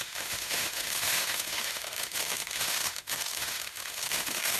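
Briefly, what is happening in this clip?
Clear plastic bags of diamond-painting drills crinkling and crackling as they are handled.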